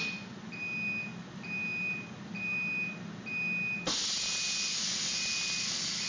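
An automatic fence welding machine's warning beeper sounds a high beep about once a second over a steady low machine hum. About three and a half seconds in, a loud steady hiss starts suddenly and runs under the beeps.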